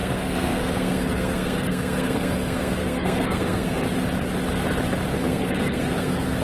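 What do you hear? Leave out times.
Harley-Davidson Road King's V-twin engine running steadily at highway cruising speed, mixed with wind rush.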